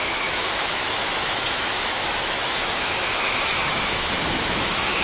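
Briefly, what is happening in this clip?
Steady rain from a night thunderstorm.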